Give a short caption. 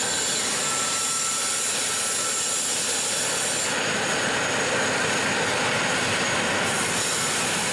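Heavily loaded coal train climbing a grade: diesel-electric locomotives working hard under power, with the steady rumble of the loaded coal wagons rolling past and now and then a thin wheel squeal.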